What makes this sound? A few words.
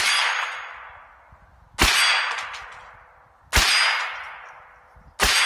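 rifle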